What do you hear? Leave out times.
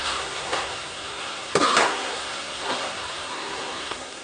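Bitter gourd and potato pieces being stirred into sizzling masala in a metal kadai with a steel spoon: a steady sizzle with scrapes of the spoon against the pan.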